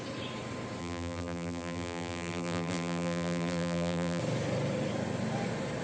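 A steady low mechanical hum with a rushing noise, a little louder from about halfway through, and one faint click about two and a half seconds in.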